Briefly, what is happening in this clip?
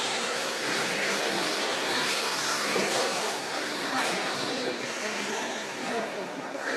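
Steady din of 1/10-scale electric 4WD short-course RC trucks running on an indoor dirt track, with people talking in the background.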